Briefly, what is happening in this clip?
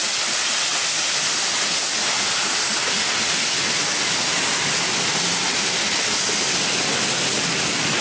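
LMS Black 5 steam locomotive 45305, a two-cylinder 4-6-0, departing with a loud, steady hiss of steam.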